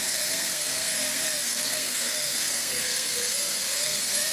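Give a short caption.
Air-powered disc sander with a 36-grit disc spinning at about 5,000 RPM, grinding old paint and body filler off a steel car door. A loud, steady hiss carries a whine whose pitch wavers up and down as the tilted disc is pushed back and forth and the load changes.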